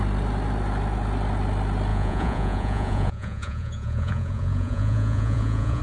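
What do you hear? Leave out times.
JCB 3DX backhoe loader's diesel engine running under load as the front bucket pushes and scoops soil.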